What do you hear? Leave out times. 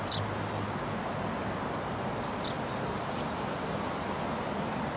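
Steady outdoor city traffic noise across an open square.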